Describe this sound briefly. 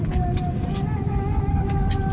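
A steady low rumble runs throughout, with scattered light clicks of spoons and fingers on plates and a plastic container as people eat.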